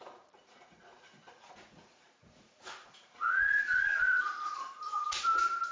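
A person whistling a short run of notes that rise, then step down and settle on a held note near the end. Light metallic clinks and scrapes of plastering tools come before it, with a louder scrape just before the last note.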